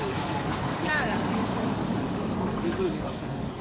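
Brief bits of speech over a loud, steady rushing background noise.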